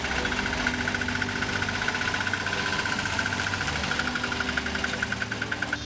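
Bajaj auto-rickshaw engine idling close by: a steady running hum with a fast, even ticking pulse over it.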